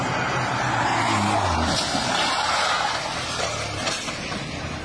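A car driven fast past close by: the engine note drops as it goes and the tyre noise swells and fades. There is a single sharp knock about two seconds in.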